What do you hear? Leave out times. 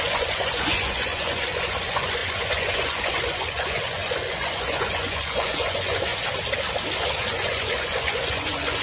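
Water trickling and running steadily in a small concrete irrigation channel, an even hiss that does not change.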